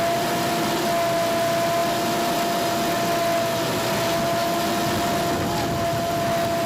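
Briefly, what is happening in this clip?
JCB backhoe loader's diesel engine running under load as its hydraulic arm pushes an overturned truck upright, loud and steady with a constant whine over the engine rumble.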